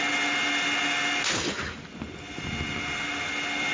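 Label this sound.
tank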